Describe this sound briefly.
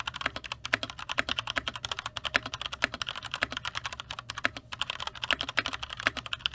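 Fast, continuous typing on a Mizar MZ60 60% mechanical keyboard in its stock state, with its factory tactile brown switches: a steady rapid clatter of keystrokes.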